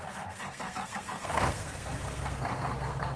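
A vehicle engine cranking with an even, repeating churn, catching with a surge about a second in, then settling into a steady idle.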